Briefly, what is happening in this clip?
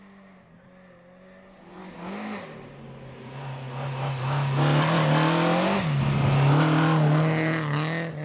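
Rally cars at full throttle on a snowy stage: engines revving hard with gear changes as they pass close by, in two separate passes.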